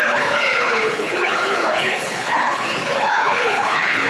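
Several children's voices chattering and calling out over one another, with no single speaker clear.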